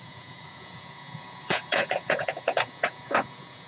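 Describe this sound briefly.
Handling sounds of small tools and sandpaper on a work board.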